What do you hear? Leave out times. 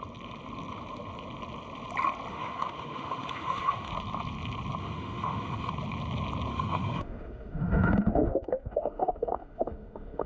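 Muffled water sloshing and gurgling heard from a camera held underwater in a shallow rock pool, with a faint steady hum.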